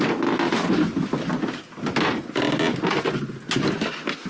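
Footsteps and rustling as people walk through the rooms, with a few sharp knocks near the end.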